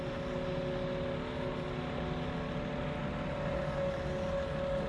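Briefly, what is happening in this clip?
Mini excavator's diesel engine running steadily under hydraulic load while digging.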